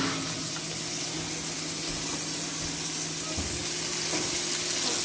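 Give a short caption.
Pieces of fish frying in a bubbling sauce in a nonstick pan, a steady sizzle. A few sharp clicks break through.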